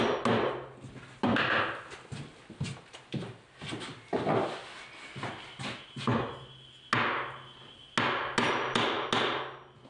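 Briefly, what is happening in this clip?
Hammer blows on the ends of black cherry table legs, driving their tapered tenons into the holes of the base.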